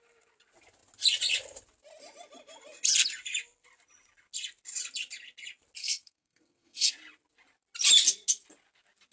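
Budgerigars chirping in short, high, scattered calls about once a second, the loudest one about eight seconds in.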